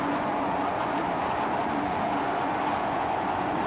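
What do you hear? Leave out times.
Singapore MRT electric train heard from inside the carriage as it pulls away.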